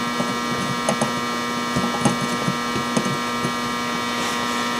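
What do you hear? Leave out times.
Steady electrical hum from an off-grid power inverter, several faint steady tones layered together, with scattered small clicks and taps from wire being handled and soldered.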